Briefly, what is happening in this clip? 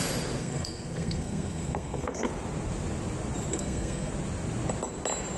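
A series of sharp metal-on-metal clinks and taps, some ringing briefly: a small hammer tapping steel lathe tooling and the tool pieces knocking together while the drill chuck is changed over. There is a steady hiss of heavy rain underneath.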